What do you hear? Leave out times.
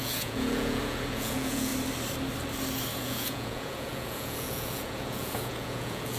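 Multi-blade green onion shredder knife dragged again and again across raw pork belly skin, a repeated scraping rasp as it scores the skin, over a steady low hum.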